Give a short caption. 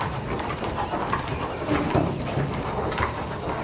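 Hoofbeats of a ridden horse trotting on sand arena footing: a run of soft, uneven thuds.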